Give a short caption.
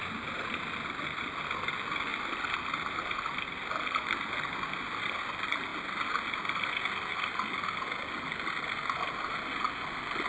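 Thin streams of water from a stone fountain's spouts splashing steadily into the pool of its basin, a continuous hiss flecked with small drip-like patters.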